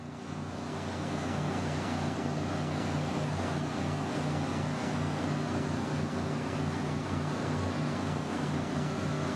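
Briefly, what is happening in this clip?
A fishing boat's engine running steadily at speed, a low hum under the rush of water churned up in its wake.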